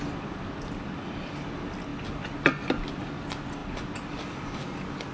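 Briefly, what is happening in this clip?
Eating sounds: slurping from a stainless steel bowl of cold young-radish kimchi noodles (yeolmu naengmyeon) in several short bursts, with chewing between them. A few sharp clinks of a metal spoon against the bowls.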